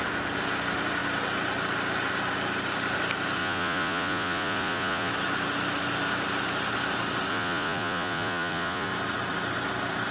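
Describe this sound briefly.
A 2008 Volkswagen Golf Mk5's 1.6-litre naturally aspirated inline-four idling steadily, heard from beneath the car, with a steady high-pitched whine running through the engine note.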